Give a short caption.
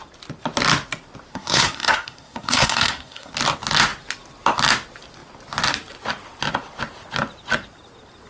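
A hand wire whisk beating whipped cream in a glass bowl.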